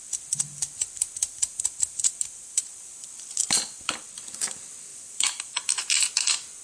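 Small metal clicks and ticks of a tool and parts on a brass Mul-T-Lock lock cylinder being taken apart: a run of quick faint ticks, then louder sharp clicks from about three seconds in.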